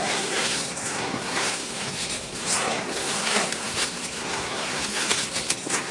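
Dry red dirt crumbling and pouring through the hands onto a loose soil pile: a gritty, sandy hiss with irregular crunches as clumps break apart, the loudest a little under three seconds in.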